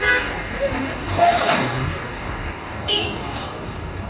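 Two short vehicle horn toots, one just after the start and one about three seconds in, over steady street traffic noise.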